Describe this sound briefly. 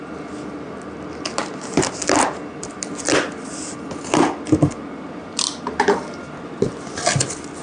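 Utility knife cutting through packing tape along the seam of a heavy corrugated cardboard box, with tape tearing and cardboard scraping.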